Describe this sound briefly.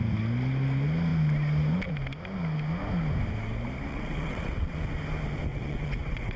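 Stand-up jet ski engine revving up and down several times as it gets under way.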